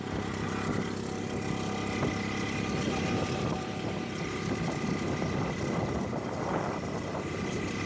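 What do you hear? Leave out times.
Wind rushing over the microphone while riding a Honda Cub motorcycle on a wet road, with its small four-stroke single-cylinder engine running underneath.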